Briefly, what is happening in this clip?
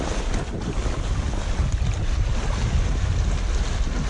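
Wind buffeting the camera microphone: a loud, steady low rumble, with sea water washing against the rocks underneath.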